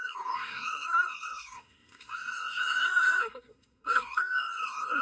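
A baby squealing excitedly: three long, high-pitched squeals, each held at a fairly steady pitch.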